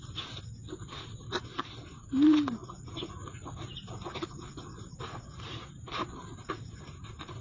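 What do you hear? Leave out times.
Mouth noises of someone chewing with her mouth crammed full of apple: an irregular run of wet clicks and crunches.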